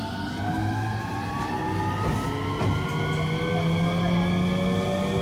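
Marine Liner electric train's traction motors whining, several tones rising together in pitch as the train pulls away and picks up speed, heard from inside the front car.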